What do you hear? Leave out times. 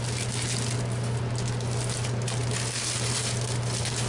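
Thin plastic wrapping crinkling and rustling in the hands as a new cabin air filter is pulled out of its bag.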